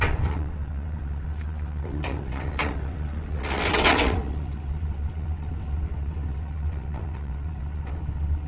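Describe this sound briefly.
Flatbed tow truck's engine idling with a steady low hum, while short metallic clicks and rattles come at intervals from a car's rear-wheel tie-down being fastened on the truck's bed.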